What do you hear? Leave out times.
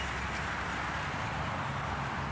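Airbus A320's twin IAE V2500 turbofans at takeoff thrust as the jet climbs away.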